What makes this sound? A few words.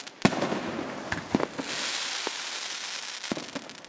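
fireworks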